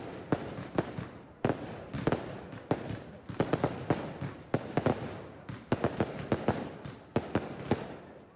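Fireworks display: aerial shells bursting in a dense, irregular string of sharp bangs, about two or three a second, with a steady hiss between them.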